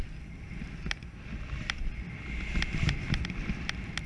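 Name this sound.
skis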